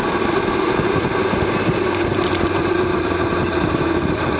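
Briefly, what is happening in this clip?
Sport motorcycle engine running steadily at road speed, heard through the bike's onboard camera with road and wind noise.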